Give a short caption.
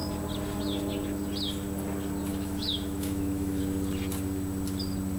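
Small birds giving short, high chirps now and then, over a steady low hum.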